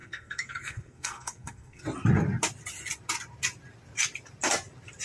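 Irregular sharp clicks and taps, about ten of them with the loudest near the end, from an air rifle being handled and loaded.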